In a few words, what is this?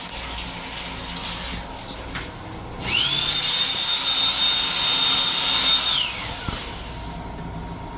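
sink faucet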